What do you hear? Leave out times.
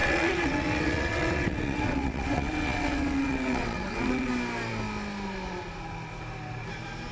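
Sport motorcycle engine heard from a camera on the bike, its revs rising and falling through the bends.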